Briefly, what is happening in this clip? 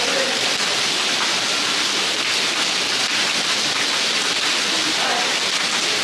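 Heavy rain pouring onto wet brick paving, a steady dense hiss with no let-up.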